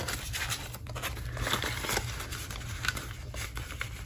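Paper banknotes and cash envelopes rustling and crinkling as they are handled, in an irregular run of soft crackles.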